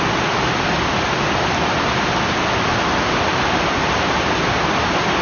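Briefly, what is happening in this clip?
Steady rain falling: an even hiss with no single drops or other events standing out.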